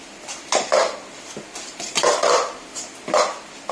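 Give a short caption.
Plastic speed-stacking cups clattering in rapid bursts as they are stacked up into pyramids and swept back down.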